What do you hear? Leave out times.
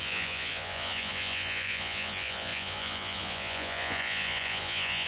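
Handheld angle grinder grinding the steel flange of a heavy-duty truck wheel hub: a continuous high-pitched grinding that swells and eases as the disc is pressed onto the metal.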